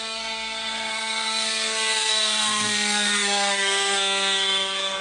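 RC model airplane engine buzzing as the plane flies past low, louder toward the middle of the pass, its pitch falling slowly as it goes by.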